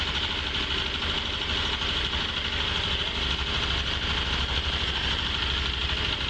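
Small engine running steadily, driving a coffee bean washing machine's rotating drum, with a steady higher hiss over the low engine sound.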